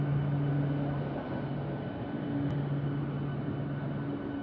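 ICF Medha electric multiple unit local train running past a platform: a steady rumble with a low electric hum that cuts out and comes back every second or so.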